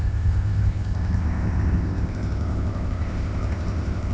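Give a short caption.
GAZ dump truck's engine running at raised revs to drive the tipper hoist as the bed lifts and the grain load slides out.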